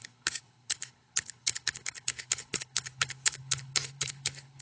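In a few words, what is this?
computer keyboard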